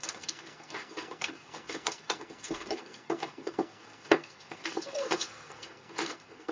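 Cardboard packaging being handled: irregular scraping, rustling and tapping as a cardboard insert is worked out of a monitor box.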